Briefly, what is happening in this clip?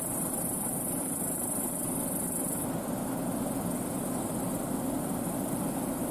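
New Holland CR10.90 twin-rotor combine harvester running steadily while harvesting barley: an even low drone with a steady high hiss over it.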